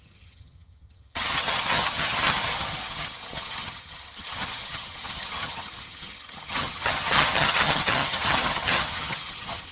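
A tent flysheet rustling as it is pulled off the tent and handled, starting suddenly about a second in and loudest in the second half.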